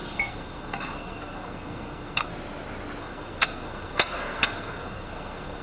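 Metal blade and spacer rings on a slitting-machine arbor shaft clinking against each other and the shaft as they are fitted by hand: about six sharp metallic clinks with a short ring, the three loudest in the second half, over steady background noise.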